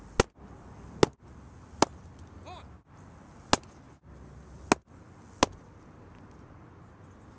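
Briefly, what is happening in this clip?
A baseball smacking into a leather catcher's mitt again and again.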